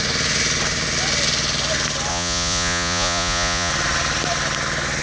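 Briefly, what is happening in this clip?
Renault Express van driving on a dirt track: the engine runs steadily under a constant rushing gravel noise.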